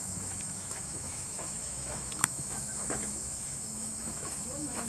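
Insects buzzing in a steady, high-pitched chorus, with a single sharp click about halfway through.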